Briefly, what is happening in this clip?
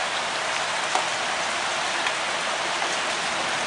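Steady rain falling, a bright, even hiss with little low rumble, with a few sharper drop ticks now and then.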